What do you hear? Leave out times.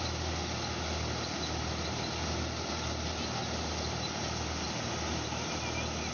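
Tractor-driven wheat thresher running steadily under load, a loud, even noise of the threshing machine over the low hum of the tractor engine driving it.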